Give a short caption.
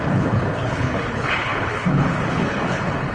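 Ice hockey rink ambience during a stoppage in play: indistinct voices of players and spectators echoing in the arena, with skates on the ice.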